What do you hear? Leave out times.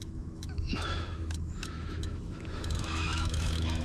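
Fishing reel being cranked to pull in a hooked alligator: a steady mechanical hum with scattered clicks.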